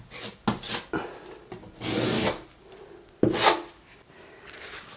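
A metal putty knife drawn across a filled patch on a wall in about five separate scraping strokes, the longest about two seconds in, as the filler is worked flat.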